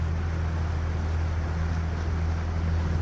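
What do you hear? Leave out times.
Small outboard motor running steadily, pushing a small open motorboat along at cruising speed.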